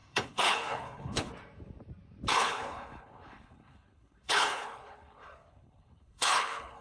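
Hammer blows on the steel chassis rail of a truck under repair. There are four heavy strikes about two seconds apart, each ringing out for a second or more, with a few sharper, lighter knocks between them.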